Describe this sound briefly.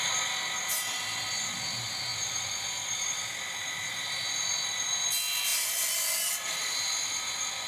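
Homemade motor-driven circular saw running with a steady high whine.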